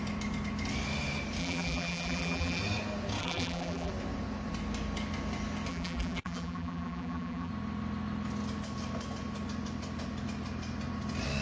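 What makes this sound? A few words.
reversing alarm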